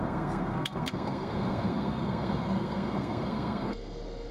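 Steady in-flight airliner cabin noise, an even low rush of engines and airflow, with two sharp clicks about a second in as the seat's motorized minibar is opened. The rush turns quieter and duller near the end.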